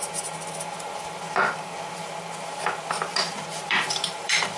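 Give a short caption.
Wooden rifle stock being handled on a wooden workbench while a finish is rubbed into it with a gloved hand: scattered light knocks and clicks.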